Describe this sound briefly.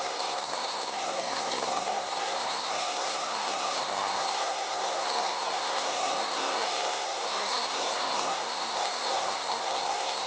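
A small motor scooter's engine buzzing steadily while riding at low speed.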